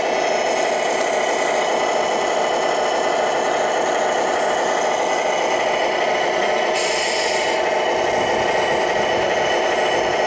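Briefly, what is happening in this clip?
Wedico Cat 966 RC model wheel loader running: a steady engine-like drone mixed with the whine of its electric drive and hydraulic pump, holding level throughout.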